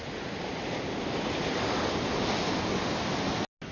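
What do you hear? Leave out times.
Ocean surf breaking and washing up on a sandy beach, a steady rushing with wind on the microphone.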